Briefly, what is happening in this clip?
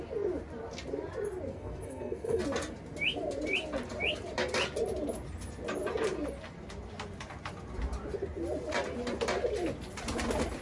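A flock of domestic pigeons cooing, many overlapping low, wavering calls at once. A few sharp knocks and clatters come through.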